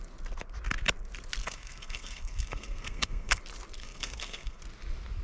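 Knife cutting and peeling dead bark off a conifer root rotted by Armillaria root disease, with irregular crackling and snapping as bark pieces tear away.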